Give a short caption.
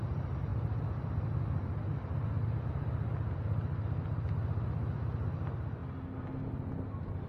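A car driving, with a steady low engine and road rumble.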